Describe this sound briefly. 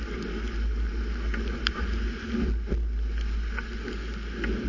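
Strong wind buffeting the microphone in a heavy, steady rumble, over the rush and splash of rough water along the hull of a Melges 24 sailboat driving hard and heeled. Many short sharp knocks and slaps of waves and spray are scattered through it.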